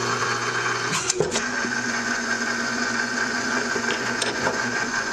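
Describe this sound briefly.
The small electric motor and hydraulic pump of a homemade copper-rivet press running steadily.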